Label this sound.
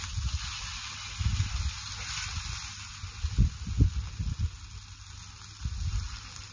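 frying steak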